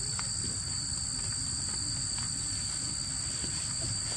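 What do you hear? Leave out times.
Steady, high-pitched insect chorus made of two continuous tones, over a low rumbling background.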